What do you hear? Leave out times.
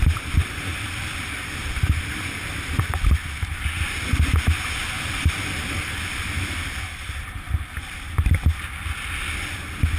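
Snowboard sliding and turning through deep snow, a steady hiss, broken by frequent low thumps and knocks as the board bumps over the snow.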